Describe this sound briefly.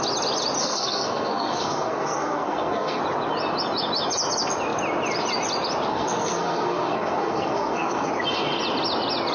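Steady rush of a shallow river flowing over stones, with songbirds in the surrounding woods singing short, high, trilled phrases over and over.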